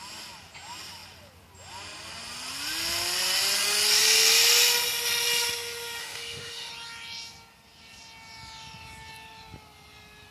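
Scratch-built RC plane's motor throttling up for a hand launch: after a few short blips, a whine rises in pitch over the next few seconds and is loudest about four to five seconds in, then holds a steady pitch and fades as the plane climbs away.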